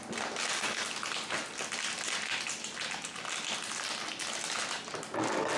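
Crinkling and rustling of snack packaging handled in the hands: a stream of small irregular crackles and clicks, with a louder rustle about five and a half seconds in.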